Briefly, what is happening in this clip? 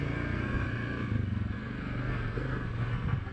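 ATV engine running at steady cruising throttle on a dirt trail, with some rattle from the machine.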